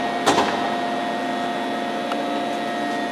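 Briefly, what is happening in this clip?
Cincinnati Milacron 220-8 centerless grinder running with a steady hum.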